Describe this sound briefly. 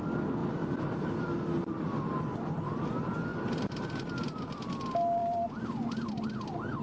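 Police car siren on a patrol car in pursuit, heard from inside the car.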